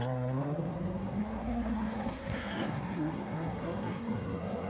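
2010 Kia Forte Koup's 2.4-litre four-cylinder engine at full throttle off the drag strip start line. Its note climbs steadily, drops sharply at an upshift about two and a half seconds in, then climbs again through the next gear.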